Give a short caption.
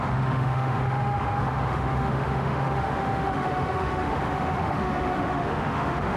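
Steady roar of airliner jet engines on approach, with a faint whine that drifts slowly in pitch, mixed with road traffic noise.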